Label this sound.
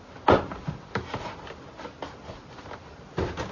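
handling knocks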